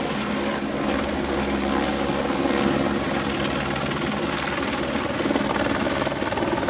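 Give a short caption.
Helicopter hovering overhead while carrying a load on a long sling line.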